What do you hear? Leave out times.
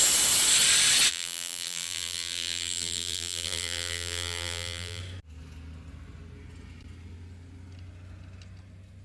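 Angle grinder with a thin cutting disc cutting into steel clamped in a bench vise, very loud and shrill. It makes two long cuts with a brief stop in between.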